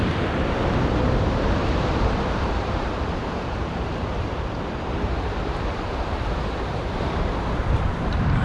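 Steady wash of small waves breaking over the rocks of a jetty, mixed with wind buffeting the microphone.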